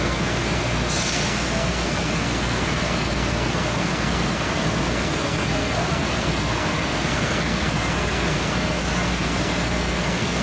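Steady, loud din of a citrus packing line: machinery running, a low hum under an even rushing noise, with a short hiss about one and a half seconds in.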